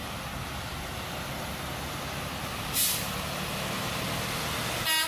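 Diesel engine of a Freightliner Cascadia semi-truck rumbling as it pulls out and turns. A short hiss comes about three seconds in, and a brief air-horn toot near the end.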